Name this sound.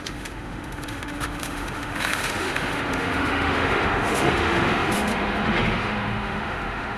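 road traffic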